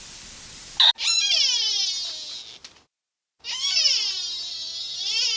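Sika deer calling: two long, high cries with a brief silent gap between them, the first sliding down in pitch, the second dipping and then rising and falling again. A short loud click comes just before the first cry.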